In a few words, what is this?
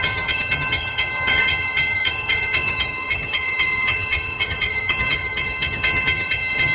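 crossing bell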